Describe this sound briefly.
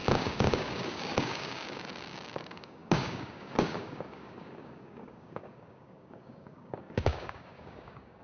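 Aerial fireworks going off.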